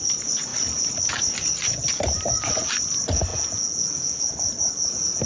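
Crickets chirring steadily on one high pitch, with a few scattered knocks and thumps; the loudest two come about two and three and a half seconds in.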